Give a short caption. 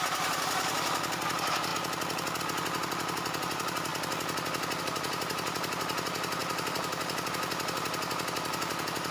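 Homemade belt-driven bench circular saw with a 24-inch blade running steadily with a rapid pulsing drone.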